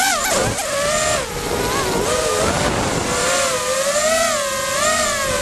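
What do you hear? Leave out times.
Four Cobra 2204 2300 KV brushless motors spinning HQ 5x4x3 three-blade props on a 5-inch FPV racing quadcopter.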